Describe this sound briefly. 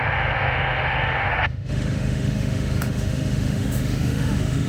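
Small engine running steadily, driving the pump that feeds a root-injection probe.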